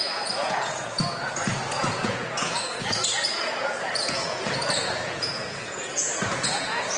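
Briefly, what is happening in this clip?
Basketball dribbled on a hardwood gym floor, with short high sneaker squeaks and background crowd voices, all echoing in the gymnasium.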